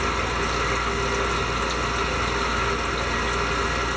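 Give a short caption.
Steady machine hum with a few high whining tones, with water churning where a leak-test tube discharges into a tank: a valve test stand running while a 6-inch valve passes (leaks through its seat).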